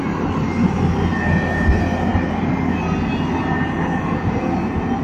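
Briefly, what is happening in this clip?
Tata Hitachi EX210 excavator's diesel engine running steadily under load in power mode while it swings and works the boom, with faint whining tones.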